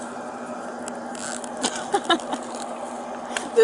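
Rustling and scattered clicks of belongings being rummaged through in a fabric duffel bag, over a steady hum, with brief snatches of voice about two seconds in and near the end.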